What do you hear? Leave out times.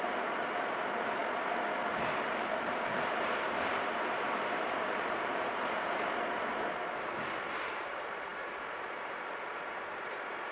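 Milling machine running while it cuts gear teeth in a metal pinion blank held on a dividing head: a steady mechanical whirr with a constant hum.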